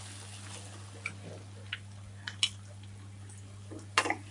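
Wooden spatula stirring cornflour slurry into a thick sauce in a nonstick pan: a few soft clicks and squelches, the loudest about four seconds in, over a faint steady hum.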